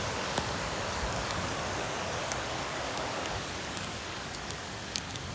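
Steady rain: an even hiss with scattered sharp ticks of drops, easing slightly a little over halfway through.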